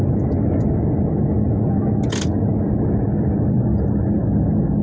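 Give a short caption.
Road vehicle driving at a steady speed, heard from inside the cabin: a continuous low rumble of engine and tyres.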